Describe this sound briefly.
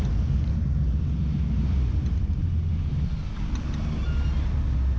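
Sport-fishing boat's engines running with a steady low drone, with wind buffeting the microphone and the wake rushing alongside.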